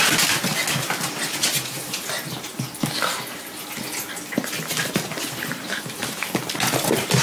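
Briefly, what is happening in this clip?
Ferrets and a puppy at play on a hard floor: claws scrabbling and light knocks throughout.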